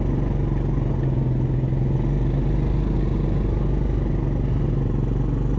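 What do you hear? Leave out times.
ATV engine running loud and close, in a steady drone.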